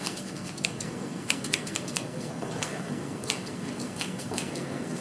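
Scissors snipping close to a person's hair: faint, sharp, irregular snips spread out with short gaps between them.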